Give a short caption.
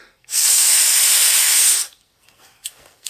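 Hard breaths blown through a wet disposable lighter's wheel and flint to drive the water out: three long blows. Between them.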